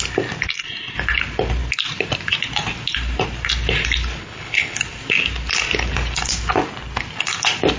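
Close-miked chewing of a mouthful of soft grilled fruit: irregular wet clicks and smacks of the mouth, several a second.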